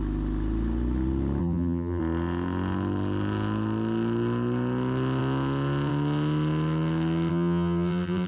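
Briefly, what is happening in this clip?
Honda Civic Type R's turbocharged 2.0-litre four-cylinder running on a hub dyno through a catless downpipe and AWE Touring exhaust.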